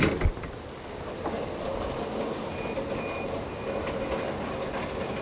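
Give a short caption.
Pouring rain and the hiss of bicycle tyres on wet pavement, with the bicycle rattling.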